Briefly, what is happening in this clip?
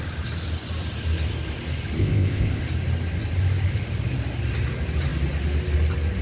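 Outdoor town-square ambience: a low, uneven rumble with faint distant voices and a few light clicks.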